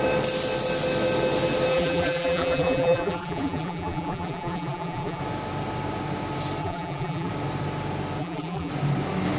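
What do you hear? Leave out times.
Inside an MTR Island Line M-Train car: the door-closing warning tone.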